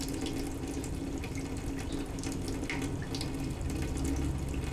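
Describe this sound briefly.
Water running and splashing in a basin.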